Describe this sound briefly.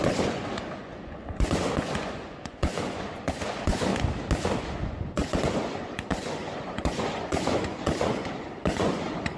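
Fireworks display.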